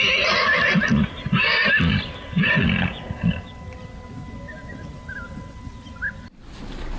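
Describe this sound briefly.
Horses neighing.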